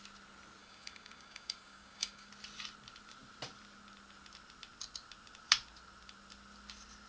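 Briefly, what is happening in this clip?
Irregular small clicks and taps of a plastic model part being handled, with fingers working at its brass bulb sockets and small screw-in flashlight bulbs.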